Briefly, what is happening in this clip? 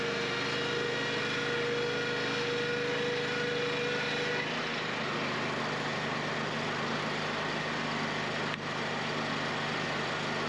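A powered board saw machine running with a steady drone.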